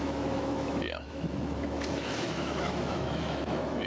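Steady loud rushing noise with a low hum inside a car's back seat, typical of the cabin's engine and ventilation noise and passing traffic. There is a brief vocal sound about a second in.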